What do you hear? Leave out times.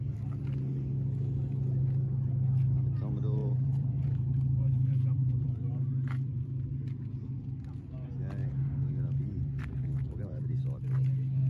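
A vehicle engine running steadily at idle, a constant low hum, with people talking in the background.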